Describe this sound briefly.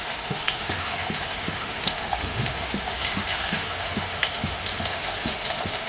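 Chicken kebab patties shallow-frying in hot oil in a pan: a steady sizzle with many small crackles and pops.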